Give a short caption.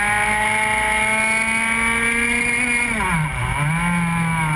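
Go-kart engine running hard on a circuit, its pitch climbing and wavering with the throttle.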